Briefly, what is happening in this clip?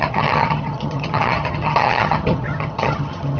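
Plastic toy cement mixer truck scraping and clattering on concrete as a grey squirrel shoves it about and tips it over.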